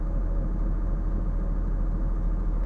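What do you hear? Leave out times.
Cummins ISC diesel engine of a 2002 Blue Bird CS transit bus running steadily, heard inside the passenger cabin as a deep, even drone.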